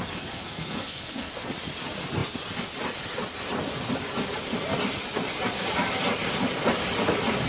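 Beyer Peacock steam locomotive hissing steam steadily.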